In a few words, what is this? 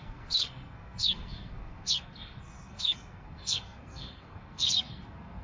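bird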